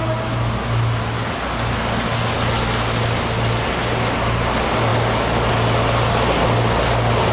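Three CC 202 diesel locomotives heading a loaded coal train approach under power, their engines giving a heavy, throbbing low hum. Wheel and rail noise builds as they draw near. The last of a horn blast dies away in the first half-second.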